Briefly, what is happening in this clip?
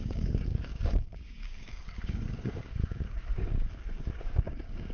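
Shallow pool water sloshing and gurgling around a handheld GoPro, with several sharp knocks and splashes.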